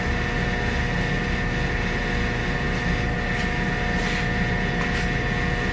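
Steady machine hum made of several constant tones over a low rumble, with a few faint soft ticks.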